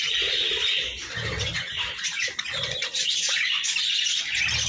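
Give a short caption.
A flock of budgerigars chattering continuously, a dense mass of overlapping quick chirps and warbles, with wings fluttering now and then as birds land and take off.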